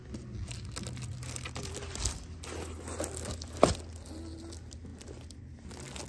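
Crinkling and clicking of plastic A3 display-book portfolios being handled and flipped, with one sharp knock about three and a half seconds in.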